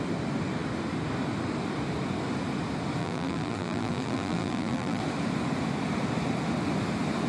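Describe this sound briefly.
Heavy ocean surf: large waves breaking and foaming wash sweeping up the sand, a steady rush that swells and eases gently.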